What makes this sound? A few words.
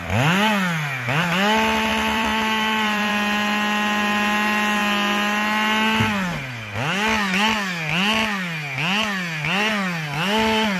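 chainsaw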